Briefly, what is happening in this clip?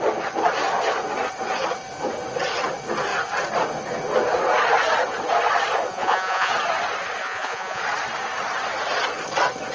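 Pressure washer running with a steady motor whine, its water jet hissing against wet wooden deck boards, the hiss rising and falling as the spray moves.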